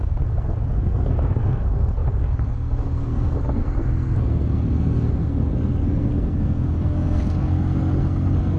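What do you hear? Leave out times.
Heavy wind buffeting on the microphone of a camera riding on a moving motorcycle.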